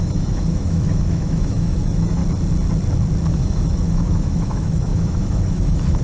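A pen writing on paper: faint, irregular scratches of the strokes over a steady low hum and hiss.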